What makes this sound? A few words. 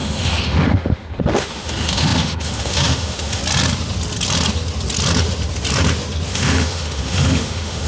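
footsteps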